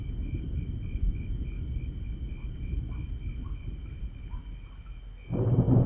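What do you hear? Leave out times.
Thunderstorm: a low rumble of thunder dies away.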